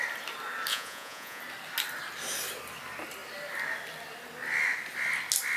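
Close-up mouth sounds of a man eating fried fish by hand: wet chewing and lip smacks, coming thicker near the end, with a few sharp clicks in between.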